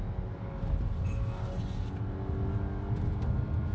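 Cupra Ateca's 2.0-litre turbo four-cylinder and tyres heard from inside the cabin while driving: a steady low rumble of engine and road noise with a faint engine hum.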